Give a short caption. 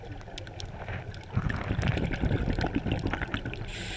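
Underwater sound of a scuba diver breathing through a regulator.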